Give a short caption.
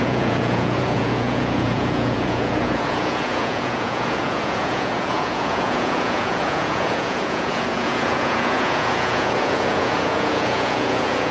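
Wood-chipping line machinery running steadily: a loud, even rushing noise with a low hum under it.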